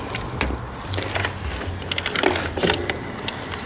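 A few faint, scattered clicks and light rustling over a low steady hum: small handling noises near the microphone.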